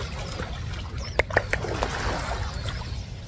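Wind rumbling on the microphone over a calm sea, with faint splashing as a person wades into shallow water. Three sharp clicks come in quick succession about halfway through.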